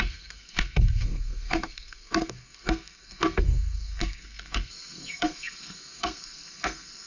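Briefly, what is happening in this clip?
Machete chopping into a wooden log, shaping it into a trough.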